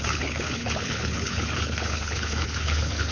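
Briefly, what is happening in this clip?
Garden fountain's jet splashing back into its basin: a steady patter of falling water over a low rumble.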